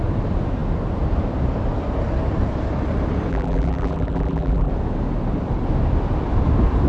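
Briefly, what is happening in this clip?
Steady outdoor ambience with a constant low rumble and no single event standing out.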